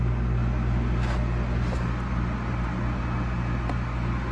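Steady low mechanical hum of two dehumidifiers running in a damp basement, with a few faint ticks of water dripping.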